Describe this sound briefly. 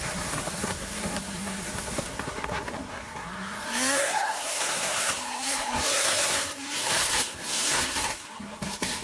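Nissan Patrol pickup doing burnouts: the engine is revved hard and the tyres screech as they spin on the tarmac.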